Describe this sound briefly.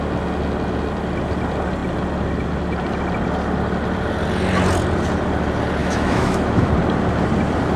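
Motorcycle engine running steadily on the move, with wind rushing over a helmet-mounted phone's microphone.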